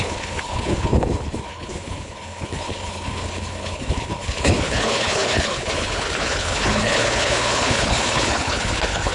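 Paykan sedan's engine idling, then running steadily and a little louder in the second half as the car pulls away. A single sharp knock sounds about four and a half seconds in.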